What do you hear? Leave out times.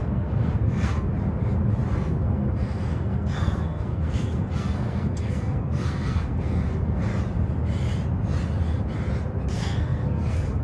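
A man breathing hard through a set of bodyweight squats.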